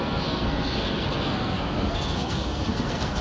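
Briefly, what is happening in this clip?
Steady low rumble of traffic crossing the elevated highway bridge overhead.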